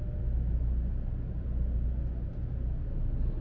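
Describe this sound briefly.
Running noise of the 500 Series Hello Kitty Shinkansen.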